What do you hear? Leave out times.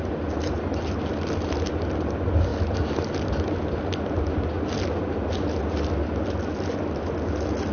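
Plastic wrapping and paper decorations being handled, with scattered short crinkles and crackles over a steady low hum.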